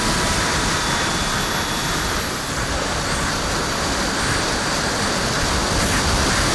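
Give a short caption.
Steady rush of wind over the onboard camera of a HobbyKing Skyfun flying wing in flight, mixed with the buzz of its electric motor and propeller.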